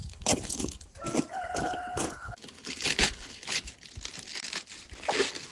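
A hen gives a held, pitched call about one and a half seconds in. After that come crisp tearing and crackling sounds as leaves are pulled off a head of cabbage.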